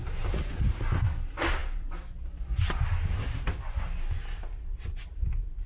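Steady low hum of a ferry's engines heard inside a small sleeping berth, with rustling and handling noises, then a few sharp clicks about four and a half seconds in.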